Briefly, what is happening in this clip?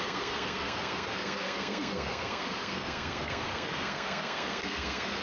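Underground waterfall rushing steadily, running high with snowmelt.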